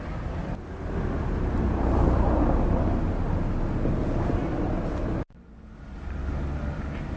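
Outdoor street background noise: a steady low rumble like distant traffic that swells about one and a half to two and a half seconds in, cuts out abruptly about five and a half seconds in, then fades back up.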